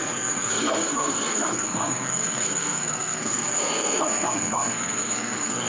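A dog barking faintly and muffled from inside a closed house, a few barks about half a second in and again around three and a half seconds in, over a steady high insect trill.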